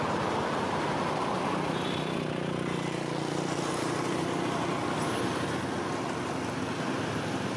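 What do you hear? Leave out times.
Road traffic: a steady hum of vehicle engines over tyre noise.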